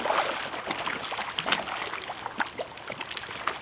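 Shallow creek water running over a riffle, with scattered small splashes and sloshing as a wading angler plays a hooked fish.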